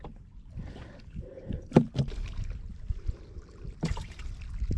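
Small waves lapping and slapping against the hull of a small fibreglass skiff, with two sharp knocks on the boat, the louder about two seconds in and another about four seconds in.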